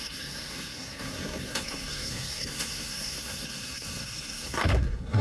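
Steady hiss of a Thalys passenger car's interior, with a couple of faint clicks, then two heavy thumps about four and a half seconds in.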